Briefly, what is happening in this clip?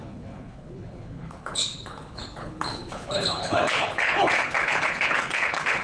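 A table tennis ball clicking off bat and table.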